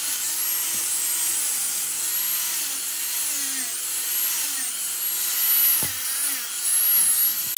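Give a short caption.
Electric angle grinder with a sanding disc running against wooden timber. Its motor whine dips and recovers over and over as the disc is pressed into the wood.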